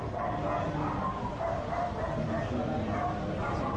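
A small dog barking and yipping repeatedly over people's conversation.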